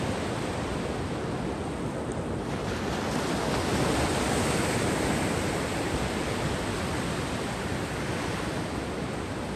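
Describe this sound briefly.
Mediterranean surf washing onto the beach: a steady rush of breaking waves that swells and eases.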